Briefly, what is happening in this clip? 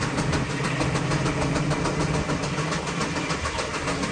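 George White steam engine running belted to a sawmill, its exhaust chuffing in a quick, even beat, with a steady low hum underneath.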